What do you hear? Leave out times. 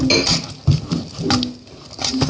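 Kitchen utensil clattering and tapping irregularly against a mixing bowl as pancake batter is stirred, with short low hums in between.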